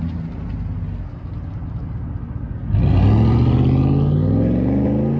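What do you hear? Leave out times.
2012 Ford F-150's 5.0L Coyote V8 through a straight-piped dual exhaust (Y-pipe into dual tailpipes).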